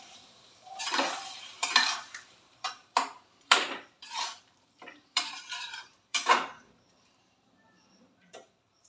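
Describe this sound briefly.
Metal ladle stirring in a steel kadhai, knocking and scraping against the pan.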